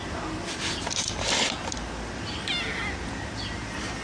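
A black-and-white kitten mewing faintly once, a short falling call about three seconds in, after a brief rustle about a second in.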